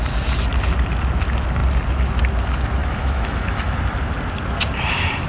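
A person eating seafood with chopsticks: chewing and soft mouth sounds, with a brief slurp or blow about four and a half seconds in, over a steady low rumble.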